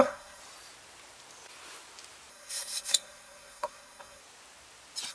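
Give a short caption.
Cleaver and raw whole chicken handled on a wooden chopping board.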